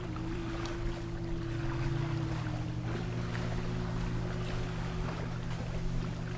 Three Pines Rd., Bear Lake, MI, USA - Open Water Dynamics (WLD2015)
Waves from wind, motor boats and jetskis hit the north shore of Bear Lake. As heard from the top of steps leading down to water's edge. Stereo mic (Audio-Technica, AT-822), recorded via Sony MD (MZ-NF810).